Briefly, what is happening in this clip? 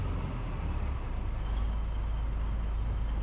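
Caterpillar 3406B diesel in a 1984 Peterbilt 362 cabover running, with a few short sharp clicks and hisses of air from the brake system.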